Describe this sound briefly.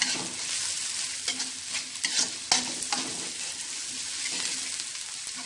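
Chopped shallots, chillies, garlic and shrimp paste sizzling in hot oil in a wok while a metal spatula stirs them, scraping and tapping against the pan many times at an irregular pace. The spice base is being fried until fragrant.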